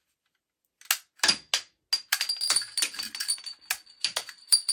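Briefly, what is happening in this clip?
Plastic toy clicks, knocks and clatter as a foam-ball air popper gun and a light-up toy sword are handled and knocked about on a wooden floor. The sounds come in short bursts with gaps, and two longer, busier stretches carry a steady high tone.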